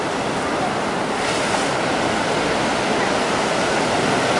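Ocean surf breaking and washing over a rocky shore, a steady rush with a brief louder hiss of spray about one and a half seconds in.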